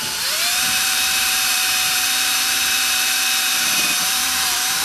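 Milwaukee cordless drill boring a pilot hole into a wooden handrail return. The motor whines steadily, speeds up about half a second in, then holds a higher, even pitch.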